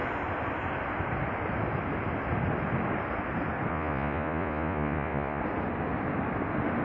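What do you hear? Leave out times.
Turbofan engines of a UPS McDonnell Douglas trijet freighter running as it moves away: a steady rush.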